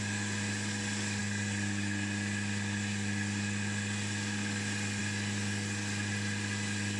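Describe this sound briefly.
Walk-behind road saw cutting a slot in the asphalt street: a steady engine hum with the high grinding of the blade in the pavement, running without a break.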